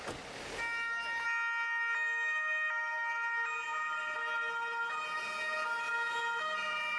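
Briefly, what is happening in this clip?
Several Italian police cars' two-tone sirens sounding together, their alternating high and low notes overlapping out of step.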